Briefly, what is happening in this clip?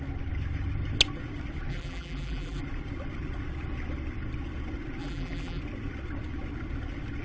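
Steady low rumble with a faint hum.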